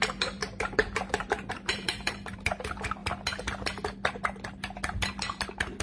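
Fork beating raw eggs in a ceramic bowl: rapid, even clicking of the tines against the bowl, about eight to ten strokes a second.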